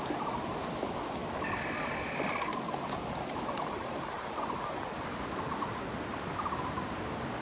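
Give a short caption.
Birds and squirrels calling in the trees: a steady run of small repeated chirps.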